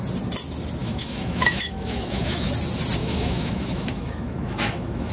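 Light clinks and rustling as a small glass bottle of sterilized grain is handled and turned in plastic-gloved hands, with a few sharp clicks, over a steady low hum.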